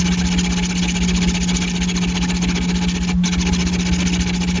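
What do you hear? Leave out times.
Hand hacksaw cutting through a soft aluminium bush clamped between wooden blocks. There are a few separate strokes.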